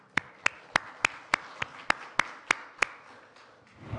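Hands clapping in an even rhythm, about eleven sharp claps at roughly three a second, over a fainter spread of clapping, stopping about three seconds in.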